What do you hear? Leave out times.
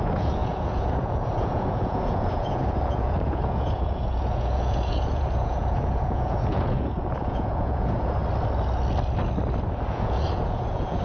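Semi-truck towing a detachable lowboy trailer down the road, heard from the trailer deck: steady road and tyre noise under the truck's low engine drone, which swells now and then, with scattered clicks and rattles from the rig.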